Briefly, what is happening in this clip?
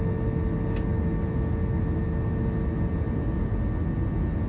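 Jet airliner cabin noise in the climb after take-off, heard inside the cabin: a steady low rumble and rush from the engines and airflow.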